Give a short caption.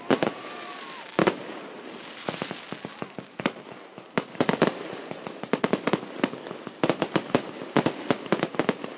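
Fireworks going off.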